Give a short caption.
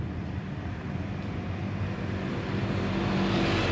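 Airbus A320-216's CFM56 jet engines passing overhead.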